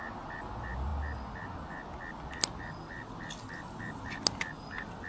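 Steady rhythmic chirping of an insect, short pulses about three times a second, with two sharp clicks a couple of seconds apart in the middle.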